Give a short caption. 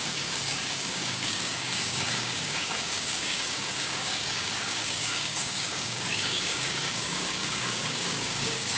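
Steady background hiss of outdoor ambience.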